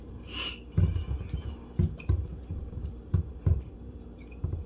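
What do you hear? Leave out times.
Close-up chewing of a mouthful of chili and rice: soft, irregular jaw thumps and small wet mouth clicks.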